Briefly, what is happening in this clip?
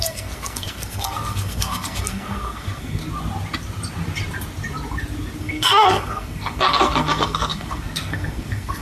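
Soft rustling and clicking of a towel and baby clothes being handled as a newborn is dressed, with faint baby sounds.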